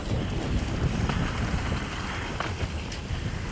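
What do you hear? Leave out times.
Mountain bike riding fast down a dirt singletrack: wind buffeting the microphone over tyre noise on dirt and leaves, with frequent clicks and rattles from the bike.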